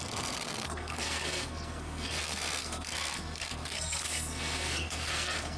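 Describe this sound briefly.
Electric hammer drill boring into concrete to set expansion anchor bolts.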